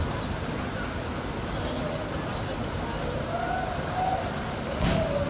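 Steady outdoor background noise with faint distant voices or calls, and one sharp knock about five seconds in.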